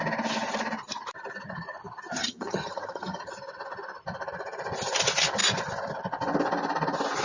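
Short scrapes and rubs of a metal straightedge, tape measure and hands on a plywood sheet as cut lines are marked out, the loudest cluster about five seconds in, over a faint steady background.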